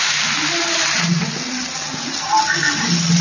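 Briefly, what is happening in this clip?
Thick rice and black gram batter sizzling as it is poured onto a hot, oiled iron tawa.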